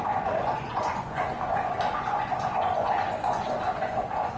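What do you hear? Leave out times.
A thin stream of water trickling and dripping steadily from a bidet tap into the ceramic bowl.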